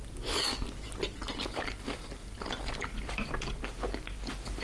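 A person biting into a sauce-dipped dumpling, then chewing it with small wet mouth clicks. The bite is the loudest sound, about half a second in.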